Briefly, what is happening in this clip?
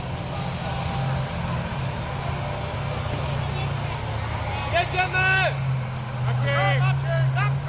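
A motor vehicle's engine idling steadily.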